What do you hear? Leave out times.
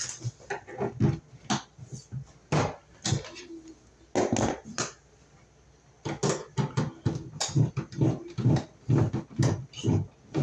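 Irregular clicks, taps and rustles of pliers and stiff copper wires being worked into the metal wiring compartment of an electric baseboard heater.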